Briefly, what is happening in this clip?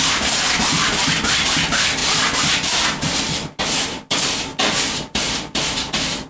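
Paintbrush scrubbing paint onto a stretched canvas in rapid back-and-forth strokes, a dry scratchy rubbing broken by a few short pauses.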